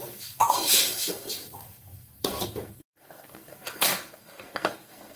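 A metal spatula knocking and scraping against an aluminium wok while stirring diced potatoes in water, with several sharp clanks spread through the clip.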